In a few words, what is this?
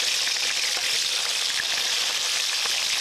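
frying oil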